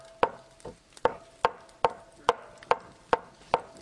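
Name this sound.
knife chopping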